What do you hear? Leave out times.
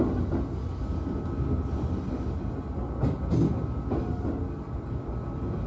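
Interior running noise of an E233-series electric commuter train moving at low speed: a steady rumble with a faint steady whine, broken by a few sharp wheel knocks on the track.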